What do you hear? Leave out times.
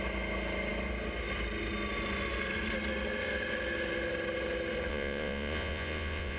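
Motorcycle engine of a sidecar outfit running under way, heard close up, its pitch shifting and gliding up and down several times as the rig changes speed.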